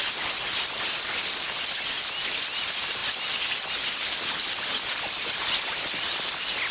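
Electric angle grinder with a wire wheel running steadily, held to the splined end of a tractor PTO shaft, a constant whirring hiss with light scratchy contact.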